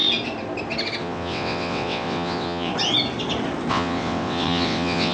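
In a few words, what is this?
cage birds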